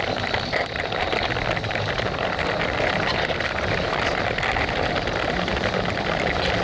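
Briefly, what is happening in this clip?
Electric motor of a Lego freight train whirring steadily as the train runs along plastic Lego track, with faint clicks from the wheels, heard from a camera riding on the train.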